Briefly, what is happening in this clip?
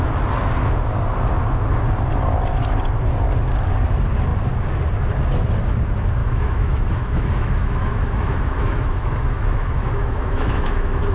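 Wind buffeting the microphone of an action camera on a moving bicycle: a steady low rumble.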